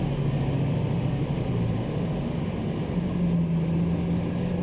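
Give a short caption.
Interior of a Scania K310UB city bus on the move: a continuous engine and road-noise drone with small rattles from the cabin.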